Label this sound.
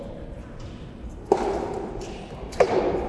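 tennis ball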